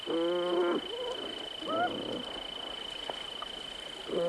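Beaver kits whining: about four short, wavering, cry-like calls, the longest about half a second in and another near the end.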